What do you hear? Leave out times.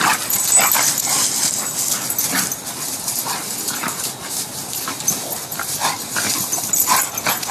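Two pit bull–type dogs roughhousing in play: paws scuffling and thudding irregularly on dry grass and leaf litter, with dog noises mixed in.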